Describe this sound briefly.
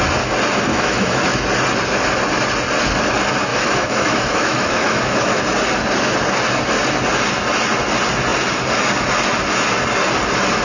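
Jeweller's gas torch burning with a steady hissing flame, played on a silver filigree piece to heat it.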